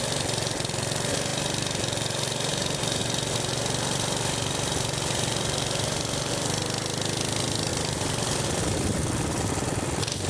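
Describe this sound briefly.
Minibike's small engine running steadily while riding along, its pitch wavering slightly with the throttle.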